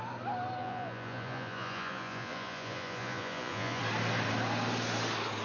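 Race vehicle climbing the hill climb course under hard acceleration, its engine pitch stepping as it shifts gears. The sound grows louder and fuller as it approaches, is loudest as it passes about four seconds in, then cuts off suddenly near the end.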